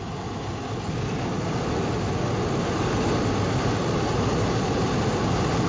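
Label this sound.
balloon burner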